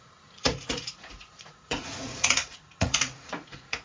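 A few light clicks and taps as a tiny plastic pull-back toy car is handled, wound back and set down on the plastic track.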